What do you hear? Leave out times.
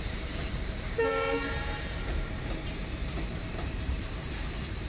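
A loaded freight train of BCNAHSM covered wagons rolling past at close range, with a steady rumble of wheels on the rails.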